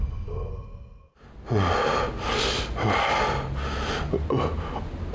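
A man breathing heavily in bed: a run of long, labored breaths about one a second, then a sharp gasp near the end.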